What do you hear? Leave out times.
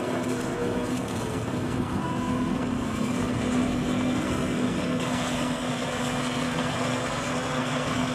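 Claas Jaguar 950 forage harvester chopping maize, its engine and chopper running steadily under load, with the Fendt tractor pulling the trailer alongside. A steady hum holds throughout, and the overall sound shifts abruptly a few times.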